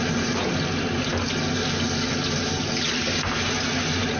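Water running steadily from a kitchen tap into the sink as things are rinsed under it, with two light knocks, about one and a half seconds in and again near the end.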